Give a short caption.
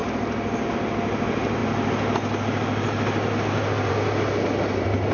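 High Speed Train (InterCity 125) approaching.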